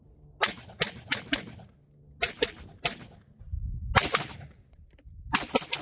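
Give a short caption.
A Del-Ton Echo 316L AR-15 rifle in 5.56 NATO fired semi-automatically in quick strings of about two to six shots, with short pauses between the strings.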